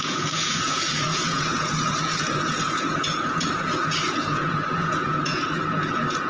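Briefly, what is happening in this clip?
Water poured into a kadai of hot oil and fried potato and brinjal pieces.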